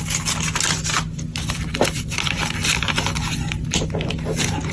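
Paper banknotes being handled and shuffled: faint, irregular rustling and crinkling with light clicks.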